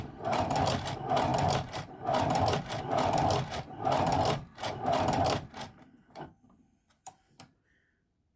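Hand-cranked shoe patcher sewing machine stitching through a leather strap: a rhythmic clatter of needle and shuttle strokes for about seven seconds, then it stops, leaving a couple of single clicks.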